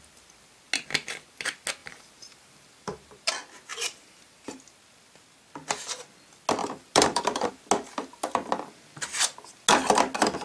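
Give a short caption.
Hard plastic toy parts clicking and knocking against a plastic tub as they are set down in a hydrogen peroxide bath, in irregular clusters of sharp taps.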